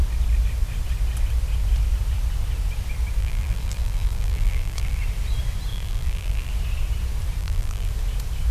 Berlin, Buch, Mittelbruch / Torfstich - wetland, nature reserve
02:00 Berlin, Buch, Mittelbruch / Torfstich 1
Deutschland, 19 June 2020